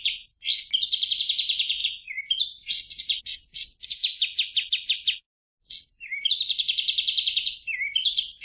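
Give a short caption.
Bird-lure recording of excited 'kapas tembak' bird calls: a busy, nonstop chatter of high-pitched chirps and rapid trills that repeats in a loop.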